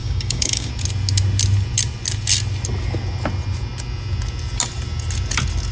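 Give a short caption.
Hand ratchet clicking in short strokes while a hose band clamp is tightened.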